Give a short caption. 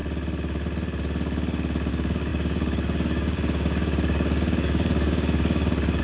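KTM 350 single-cylinder four-stroke dirt bike engine, big-bored to 365 cc and running on a Vortex aftermarket ECU, idling steadily.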